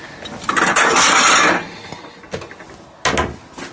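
Kitchen handling sounds: a loud dry rattling rush lasting about a second as a package is taken from a wall cupboard, then a click and a sharp knock of the cupboard door shutting.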